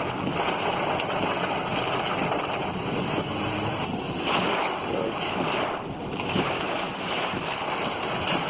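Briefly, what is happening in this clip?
Torrential rain pouring down, with floodwater rushing and wind buffeting the microphone in a steady, loud rushing noise.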